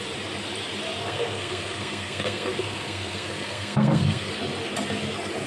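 Masala paste sizzling steadily in a steel kadhai while being stirred, with a few light scrapes and one loud metallic knock of the steel ladle against the pan about four seconds in.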